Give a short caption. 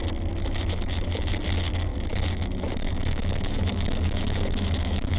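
Riding noise from an e-bike on block paving, picked up by a bike-mounted camera: a loud, steady low rumble with many small rattling clicks.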